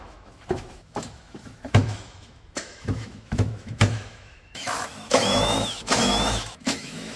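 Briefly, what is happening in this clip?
Hand work on a car's plastic underbody covers: a long run of sharp clicks and knocks as the clips and fasteners are pried and pulled off with pliers.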